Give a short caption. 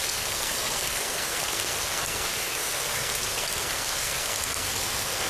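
Steady rain falling, a constant hiss with scattered sharper drop hits standing out now and then.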